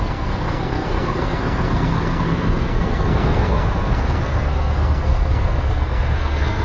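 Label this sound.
tractor engine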